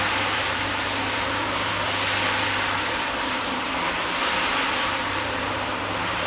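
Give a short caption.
Rotary floor scrubber running, its spinning brush scrubbing a soapy wet rug with a steady whirring hiss; a low hum underneath drops out and comes back several times.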